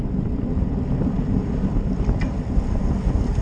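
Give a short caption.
Wind buffeting the microphone of a bike-mounted action camera, a steady, bass-heavy rumble mixed with road noise from a road bike riding at speed.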